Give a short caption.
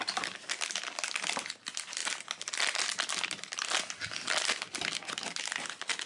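Silver foil blind-box pouch crinkled in the hands as it is worked open, a dense run of crackling.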